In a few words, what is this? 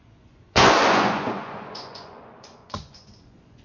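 handgun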